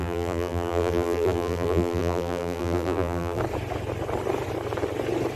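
A motorbike's small engine running steadily as it rides over a rough dirt track, with scattered small knocks and rattles.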